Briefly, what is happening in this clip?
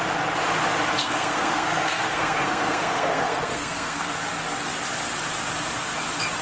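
Steady roar of a commercial kitchen's gas wok burners and range exhaust, with a constant hum.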